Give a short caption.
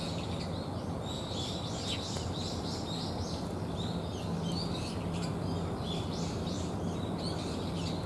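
Small birds chirping and calling again and again in the trees, short high notes that come in quick runs, over a steady low background rumble.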